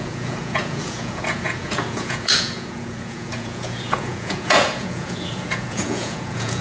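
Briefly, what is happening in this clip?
Scattered small metal clicks and clinks with about five sharper knocks, as a Bosch distributor and its clamp bracket are worked down into the crankcase port of an air-cooled VW engine, bumping against engine metal until the distributor drive engages and it seats.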